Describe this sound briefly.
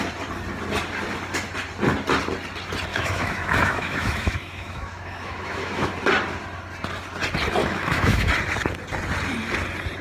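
Household handling noise: scattered knocks and clacks of objects being picked up and set down on a hard surface, between stretches of rustling, with five or so sharper knocks spread through.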